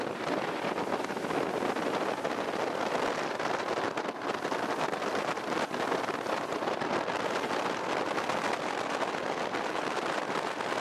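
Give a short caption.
Motorboat running steadily at speed, the engine's drone mixed with wind rushing over the microphone and water rushing past the hull.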